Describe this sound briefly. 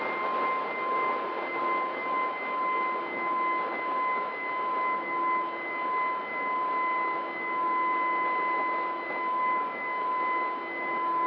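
Electric motor and propeller of an FPV aircraft heard through its onboard camera's microphone.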